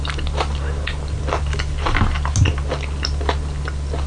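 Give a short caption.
Close-miked chewing of soft fruit pieces from hwachae (Korean fruit punch with watermelon, dragon fruit, blackberry and mango). Many short mouth clicks run throughout, over a steady low hum.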